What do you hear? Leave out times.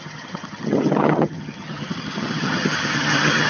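AutoGyro Calidus gyroplane's engine and pusher propeller running up to takeoff power.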